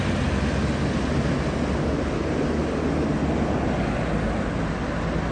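Steady road traffic noise from cars passing on a dual carriageway, with wind rumbling on the camcorder microphone.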